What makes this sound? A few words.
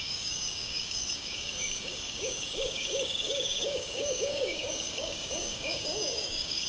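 insects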